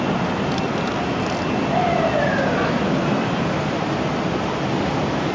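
An emergency-vehicle siren wails and falls in pitch about two seconds in, over a steady roar of city noise.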